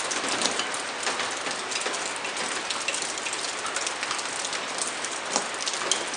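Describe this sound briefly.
Steady rain hiss.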